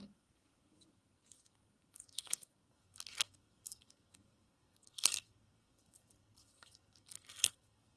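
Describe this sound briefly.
Hands working in glossy slime strewn with sequins and glitter, and handling plastic makeup cases.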